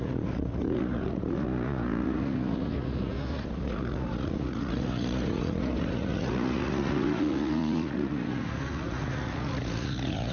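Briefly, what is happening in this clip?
Dirt bike engine revving hard under way, its pitch rising and falling again and again as the throttle opens and closes.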